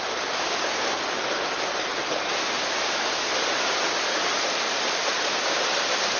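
Rain falling steadily onto an asphalt driveway and lawn, an even hiss that grows slightly louder as the shower picks up.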